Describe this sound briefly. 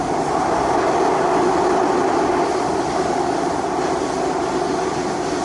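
Cabin noise of an SMRT C151C metro train running through a tunnel: a steady rumble of wheels on rail and running gear, with a steady tone running through it.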